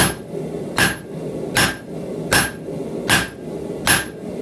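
Blacksmith's hand hammer striking a red-hot steel bar on an anvil: six evenly paced blows, about one every 0.8 s, each with a short metallic ring. It is hot forging of the bar's ridge line as it is shaped into an animal head.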